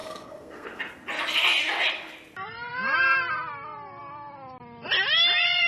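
Cats fighting: hissing in a face-off, then, after a cut, two long, wavering caterwauling yowls, the second higher than the first.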